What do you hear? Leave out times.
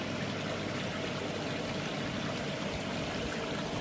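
Steady trickling and pouring of running water into a koi pond, with a faint steady hum.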